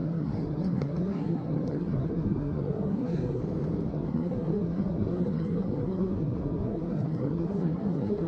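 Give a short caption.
Airbus A320's CFM56 jet engines and landing roll heard from the cabin over the wing.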